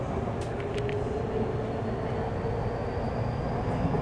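Tokyu 3000-series electric train running, heard from inside the car. The traction motor whine from its Hitachi IGBT-VVVF inverter rises steadily in pitch as the train gathers speed, over a heavy rumble of wheels on rail, with a few sharp clicks about a second in.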